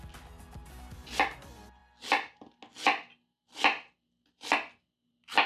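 Chef's knife slicing a halved white onion on a bamboo cutting board: about six crisp cuts a little under a second apart, each ending in a knock of the blade on the board, starting about one and a half seconds in.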